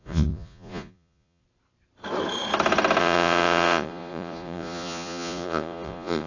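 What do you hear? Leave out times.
Commodore CBM 4040 dual floppy disk drive powering back up after being switched off.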